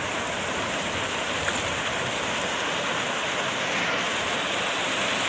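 Sea surf on a sandy beach: small waves breaking and washing in over the shallows as a steady rush of water and foam.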